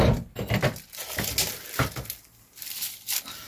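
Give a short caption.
Sharp crinkling and knocking of kitchen handling.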